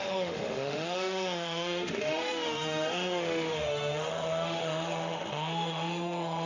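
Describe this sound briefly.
15 hp outboard motors on racing longboats running hard, their pitch rising and falling continually as the throttles and hulls work; at times two engines are heard at slightly different pitches.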